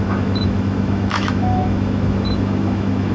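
A steady low hum with a single sharp click a little before one and a half seconds in.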